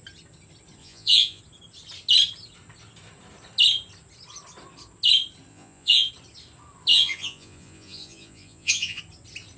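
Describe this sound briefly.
Lovebirds giving short, shrill chirps, singly and in quick pairs, scattered irregularly throughout.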